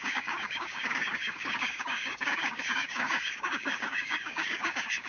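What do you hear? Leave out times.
A flock of tame mallard ducks quacking, many calls overlapping without a break.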